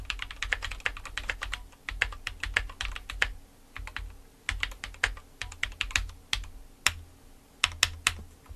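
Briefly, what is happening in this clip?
Continuous fast typing on a Keychron Q3 mechanical keyboard, a gasket-mounted aluminium TKL fitted with lubed JWK Ultimate Black linear switches and SA-profile PBT keycaps. The keystrokes run in quick runs.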